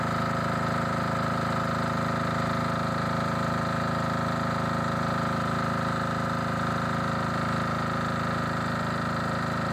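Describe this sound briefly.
Launtop 10 hp air-cooled single-cylinder diesel engine running a water pump at a steady speed, its note unchanging throughout.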